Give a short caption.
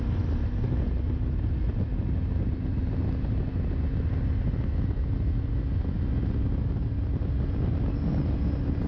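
Yamaha MT-03's parallel-twin engine running at highway speed under heavy wind rush on the microphone.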